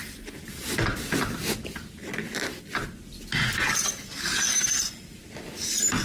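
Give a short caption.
Hands working a car seat cover onto the seat: irregular rustling of the cover and foam, with frequent knocks and clicks from the metal seat frame and clips.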